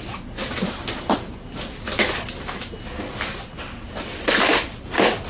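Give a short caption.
A few sharp knocks and clicks at uneven intervals, like objects being handled and set down.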